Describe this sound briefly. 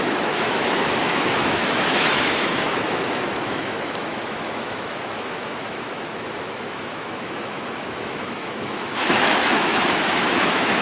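Pacific Ocean surf: waves breaking and white water rushing in against jetty rocks.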